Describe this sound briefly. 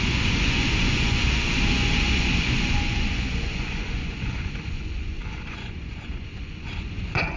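Steady rush of wind over a model airplane's on-board camera as it glides with the motor off.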